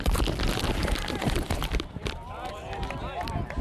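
Players' bodies and shoulder pads colliding in a pass-rush rep, picked up close on a body-worn mic as a dense clatter of knocks and rubbing for about two seconds, loudest near the start. Then several players shout over one another.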